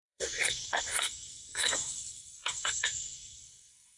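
Taps, knocks and scraping on a wooden birdhouse as it is handled and cleared out: about eight sharp taps with rustling scrapes between them, starting about half a second in.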